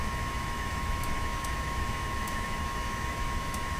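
A few faint computer mouse button clicks, spread out, over a faint steady high-pitched hum.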